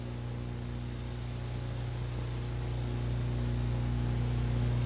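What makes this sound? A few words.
electrical hum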